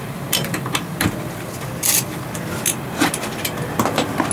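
Scattered light metallic clicks and taps from a gloved hand handling the rear brake drum and its fixings on a VW Up, over a steady low background noise.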